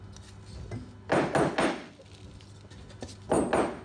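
A timber workpiece knocked hard against the morticer, rapped about three times in quick succession, then again two or three times near the end, shaking the waste chips out of a freshly cut mortise.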